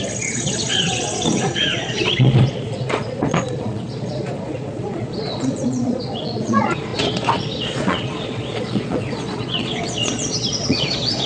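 Birds chirping and twittering in the background, in short repeated calls that come in flurries near the start and again towards the end. A few sharp clicks and light rustling from hands handling wire and heater parts, the loudest click about three and a half seconds in.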